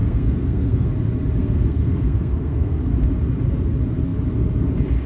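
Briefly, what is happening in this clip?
Inside a moving car: steady low rumble of engine and tyre noise on the road.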